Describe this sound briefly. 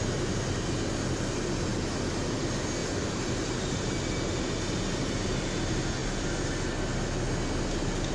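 Steady industrial machinery rumble and low hum.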